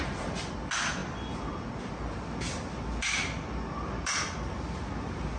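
Wall light switches being flipped: four short, sharp clicks spread over a few seconds, the first one faint.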